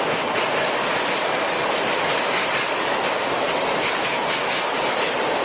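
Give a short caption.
Tank cars of a unit ethanol freight train rolling past, a loud steady rush of steel wheels on rail with repeated clicks.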